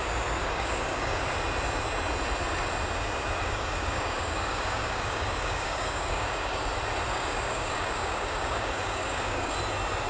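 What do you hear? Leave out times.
Handheld electric heat gun blowing steadily, its fan and heating element running as it shrinks adhesive-lined heat-shrink tubing over a crimped wire terminal.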